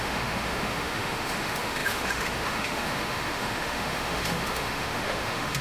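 Steady hiss of hot water in an enamel canning pot, with a few light clinks and splashes as potato slices are slid in off a wire spider strainer.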